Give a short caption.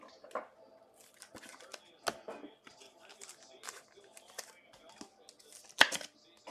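Foil trading-card pack wrapper being torn open.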